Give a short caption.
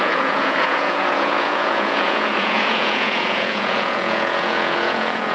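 A pack of pure stock race cars at speed, many engines running at once in a steady drone, with several engine notes overlapping and shifting in pitch as cars come through the turn.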